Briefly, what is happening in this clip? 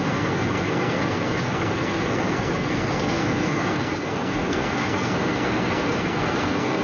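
Battered chicken bubbling in a deep-fat fryer over a steady rumbling noise.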